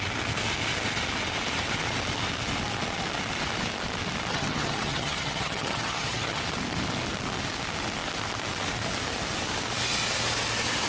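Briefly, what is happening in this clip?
Heavy downpour.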